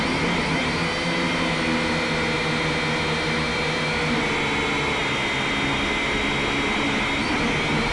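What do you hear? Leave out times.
Syma X5SC quadcopter's four small electric motors and propellers whining loudly, heard close from the drone's own onboard camera. The pitch drifts up and down as the throttle changes while it flies.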